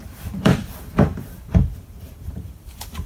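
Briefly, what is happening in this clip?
Hands handling a hollow plastic kayak hull as its sections are fitted together.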